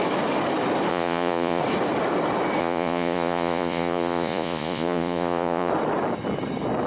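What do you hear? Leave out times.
VIA Rail's Canadian, a long train of stainless-steel passenger cars, rolling past at speed: a loud, steady rumble of wheels on rail.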